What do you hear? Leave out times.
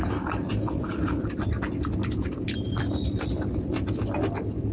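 Close-miked chewing of a mouthful of rice and curry: a steady run of wet mouth clicks and smacks, with one louder knock late on.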